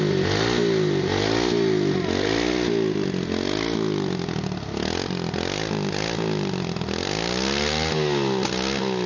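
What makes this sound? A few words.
dirt bike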